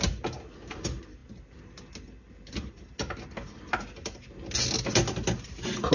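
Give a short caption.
Small clicks and taps of a nylon cable tie and a plastic switch back box being handled, as the tie is threaded around two plastic water pipes.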